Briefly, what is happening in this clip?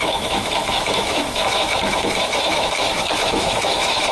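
A bench chisel, pushed by hand, pares a thin shaving from walnut at a dovetail baseline: a fine, fast scratching and crackling of the edge slicing the wood fibres.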